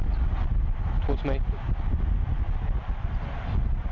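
Steady low outdoor rumble with short snatches of people's voices near the start and again about one and a half seconds in.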